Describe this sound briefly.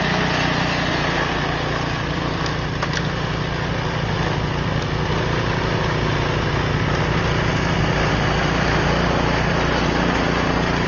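REDVERG RD-SB60/950BS-E snowblower's Briggs & Stratton engine running steadily while the machine clears snow, its auger and impeller throwing snow out of the chute.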